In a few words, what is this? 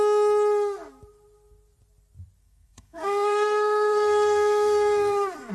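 horn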